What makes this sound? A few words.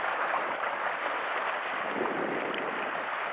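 waves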